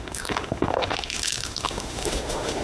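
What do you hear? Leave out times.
Close-miked chewing of soft bread with a crumbly soboro streusel topping. Mouth clicks and small crunches recur irregularly throughout.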